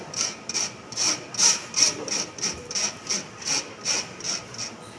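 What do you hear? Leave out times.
Dry granules being rubbed by hand through the wire mesh of a brass 20-mesh sieve.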